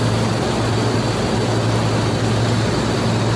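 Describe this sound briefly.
Steady cabin noise of a private jet: a constant rush with a low hum underneath.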